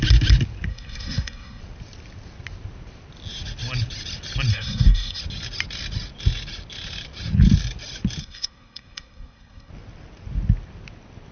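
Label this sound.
airsoft gun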